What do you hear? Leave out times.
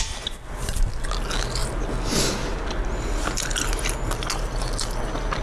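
A person eating into a close microphone: biting and chewing, with irregular sharp clicks and crunches.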